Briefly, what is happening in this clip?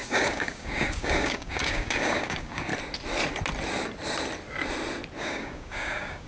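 A climber's heavy, rapid breathing close to the microphone, a quick puff after puff, with a few sharp clicks from loose slate stones and the steel chain under his hands and feet.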